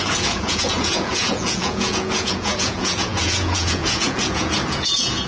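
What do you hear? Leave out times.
Body filler on a van's rear body panel being sanded by hand: abrasive paper scraped back and forth over the panel in quick, even strokes.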